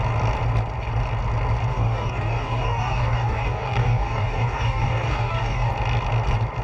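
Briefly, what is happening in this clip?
Steady wind rush and road rumble on a handlebar-mounted GoPro Hero 4 riding along on a bicycle over pavement, deep and unbroken.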